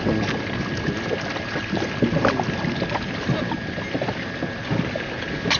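Water lapping and slapping against the hull of an inflatable boat, with scattered light knocks, the sharpest near the end, as a hooked fish is swung aboard.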